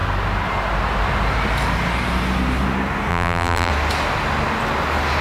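Steady vehicle rumble and hiss with a low engine hum, and a few faint clicks.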